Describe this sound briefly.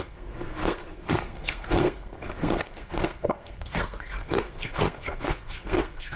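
Frozen matcha ice being bitten and chewed.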